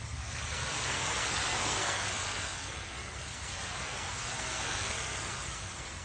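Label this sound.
ocean waves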